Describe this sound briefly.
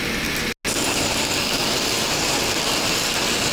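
N-gauge model freight train, hauled by a C62 steam locomotive model, running steadily on sectional track: a continuous whirr of the small wheels and the model's motor.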